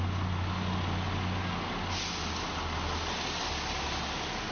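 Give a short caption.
Fire engine's diesel engine running steadily at the scene, a low hum under a broad rushing noise.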